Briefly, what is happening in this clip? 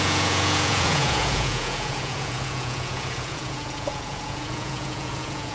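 Subaru Impreza WRX Type R STi Version IV's turbocharged EJ20 flat-four idling steadily.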